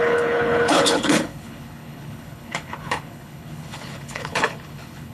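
Sizzix Big Shot Switch Plus electric die-cutting machine's motor running with a steady hum as it feeds the cutting-plate sandwich out, stopping about a second in. A couple of loud clacks follow as the clear cutting plates are pulled from the machine, then a few lighter clicks as they are handled.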